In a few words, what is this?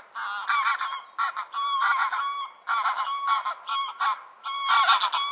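crane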